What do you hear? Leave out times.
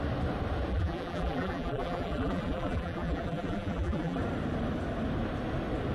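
Waterfall rushing steadily: a loud, even noise of falling water, heaviest in the low end.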